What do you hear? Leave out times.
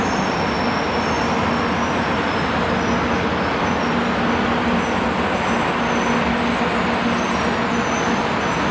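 500 series Shinkansen train moving along the platform as it gets under way, with a steady loud rush of running noise.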